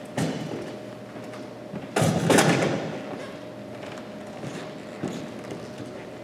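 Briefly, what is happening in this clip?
Knocks and thumps of workout equipment being handled on a wooden gym floor, with the loudest knock.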